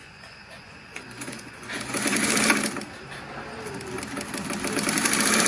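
Sears Kenmore 1301 sewing machine running off its foot pedal in rapid needle strokes. It speeds up about two seconds in, eases off briefly, then builds up again toward the end. This is a first test run that shows the machine still works.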